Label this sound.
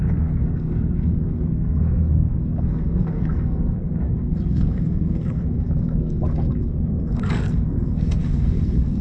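water splashing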